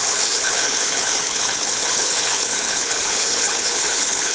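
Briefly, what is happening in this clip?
Small electric mini bench grinder running steadily with a buffing wheel, a continuous motor whine that briefly dips in pitch a few times as a brass lamp part is pressed against the wheel to polish it.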